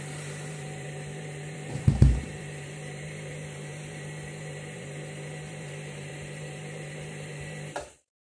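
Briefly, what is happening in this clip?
Candy front-loading washing machine running its wash tumble with a steady motor hum.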